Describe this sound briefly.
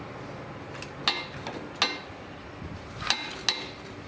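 Irregular metallic clinks and knocks of tools and steel parts being handled and fitted during assembly of a motorcycle rear axle.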